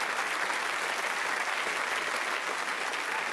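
Studio audience applauding steadily, with a few faint voices mixed in.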